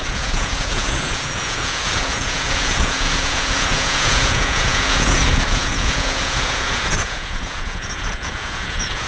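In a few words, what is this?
RC airplane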